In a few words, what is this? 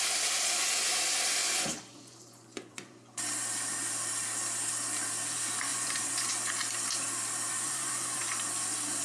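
water tap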